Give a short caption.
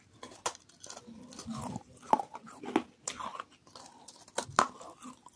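Pieces of baked terracotta clay pot bitten and chewed, a run of sharp, irregular crunches between the teeth.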